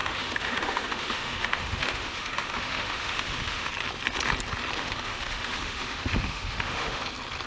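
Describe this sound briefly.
Mountain bike rolling over rough, gravelly desert dirt trail: a steady crunching hiss from the tyres.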